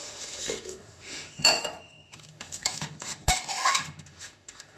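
Steel ladle stirring milk into carrot paste in a metal pressure cooker, clinking and scraping against the pot. There is a ringing clink about one and a half seconds in and a sharp knock about three and a half seconds in.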